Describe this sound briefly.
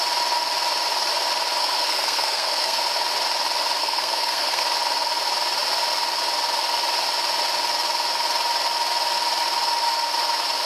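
Eight 12 V DC micro motors driving a 3D-printed plastic gearbox, running steadily with a high whine while the gearbox hoists a 78 kg anvil under load.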